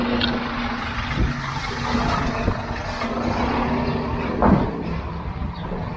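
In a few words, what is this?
truck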